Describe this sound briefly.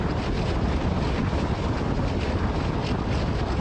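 ALCO diesel locomotive running under way, its engine rumble mixed with the noise of the moving train and heavy wind buffeting the microphone.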